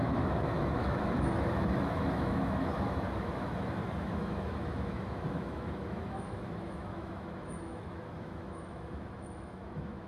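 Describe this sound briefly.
NSW track inspection vehicle MTPV1 running past on the rails.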